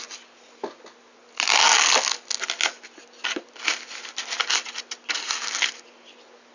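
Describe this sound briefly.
A knife blade slicing through dense red closed-cell foam, giving crunching, tearing noises.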